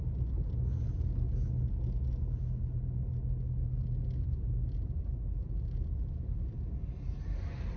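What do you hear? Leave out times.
Car driving on a snow-covered road, heard from inside the cabin: a steady low rumble of engine and tyres.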